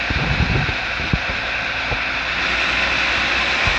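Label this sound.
bus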